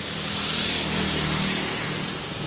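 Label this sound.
car engine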